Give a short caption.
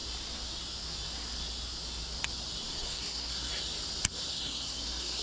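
Steady high-pitched chorus of crickets and other insects, with a low steady rumble underneath.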